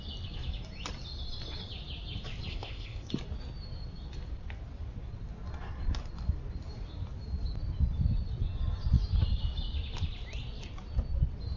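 A small songbird singing in two bouts, one at the start and one near the end, over a low, uneven rumble.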